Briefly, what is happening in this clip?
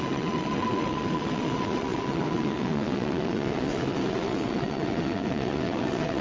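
R142A subway train pulling out and running past: a steady rumble of wheels on rail.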